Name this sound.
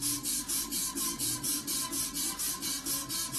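sandpaper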